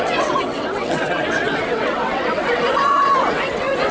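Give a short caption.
Crowd of spectators chattering: many overlapping voices at once, with no single speaker standing out.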